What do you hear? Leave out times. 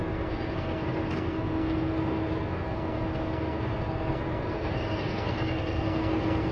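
Large mining haul truck's diesel engine running hard and steady, with a constant whine over the drone, as its hydraulics raise the dump body to tip the load.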